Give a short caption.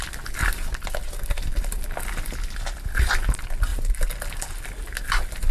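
Homemade water-and-sugar slime being stretched, squeezed and pressed between the fingers: sticky squishing with dense crackling and popping clicks, coming in repeated waves.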